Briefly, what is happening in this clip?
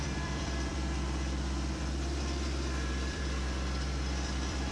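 Engine of a ride-on tractor running steadily at an even speed as it drives, with a deep, constant hum.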